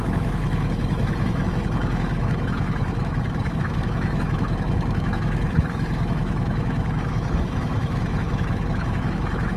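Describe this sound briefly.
Small boat's outboard motor running steadily, a low even rumble.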